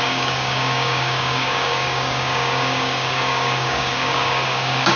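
Steady low electrical or machine hum with background hiss, and a single sharp click near the end.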